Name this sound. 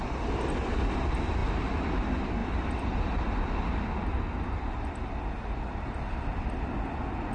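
jet engine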